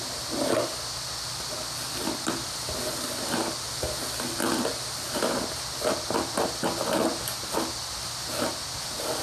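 Hairbrush strokes pulled through wet, tangled hair: a run of short brushing swishes that comes more often, several a second, past the middle.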